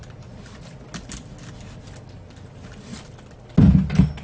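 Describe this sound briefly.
Clothes iron sliding and rubbing over parchment paper laid on fuse beads on a plastic pegboard.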